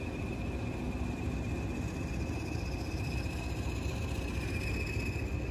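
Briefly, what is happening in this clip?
A pair of Class 20 diesel-electric locomotives passing slowly at close range, their English Electric engines running with a low, steady rumble. Over it the wheel flanges give a steady high squeal on the rails.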